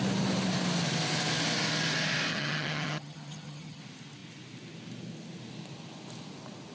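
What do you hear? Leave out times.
Toyota Land Cruiser's engine revving as it drives a dirt trail, over a steady noise of tyres on loose ground.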